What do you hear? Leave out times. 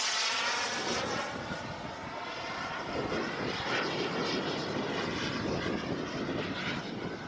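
Kingtech K140 model jet turbine of an RC F1 Fortune jet running at flying speed, a continuous hissing jet sound.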